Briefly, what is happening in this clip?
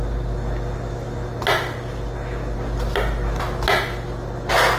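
A knife cutting a baby red potato on a plastic cutting board.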